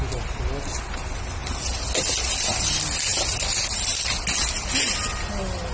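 Olive branches and leaves rustling and cracking as they are pulled and cut during pruning, several sharp cracks starting about two seconds in.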